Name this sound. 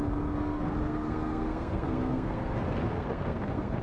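motorcycle engine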